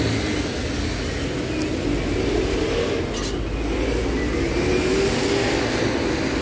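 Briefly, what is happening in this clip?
Street traffic.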